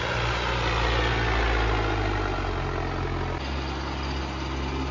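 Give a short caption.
Mahindra Arjun Novo 605 57 hp turbo-diesel tractor engine with a modified diesel pump, working steadily under load as it pulls a tine cultivator through the soil.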